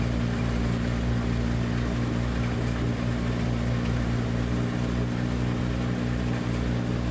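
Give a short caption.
Chopped corn silage blown up the fill pipe by the silo blower, pouring onto the pile inside the silo: a steady rushing hiss over a steady low mechanical drone.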